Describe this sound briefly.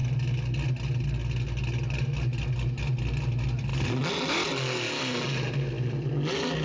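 A car engine running at a steady rumbling idle, revved up and back down a few times.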